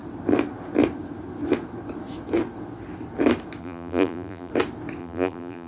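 Close-miked mouth sounds of a person eating milk soup: about nine short clicks at a fairly even pace, roughly one every two-thirds of a second.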